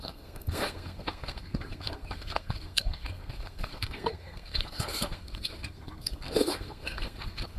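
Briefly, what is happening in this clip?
Close-miked eating of thick noodles in sauce: several short, loud slurps of noodles being sucked in, with wet chewing and lip smacks in between.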